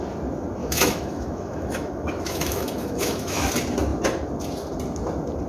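Hand work on a refrigerator's sheet-metal panel and fittings: a sharp click about half a second in, then a run of scraping and clicking handling noises.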